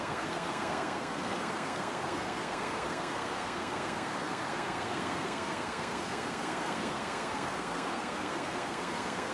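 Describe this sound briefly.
Steady rushing of a river in spate, swollen by heavy rain, its brown floodwater tumbling over rocks and a weir.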